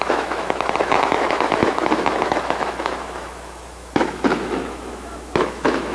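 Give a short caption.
Firecrackers going off in several rapid crackling bursts of sharp pops, with short quieter gaps between them.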